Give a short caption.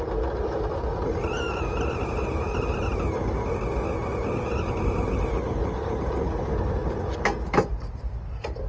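Whistling kettle heating on a portable gas canister stove.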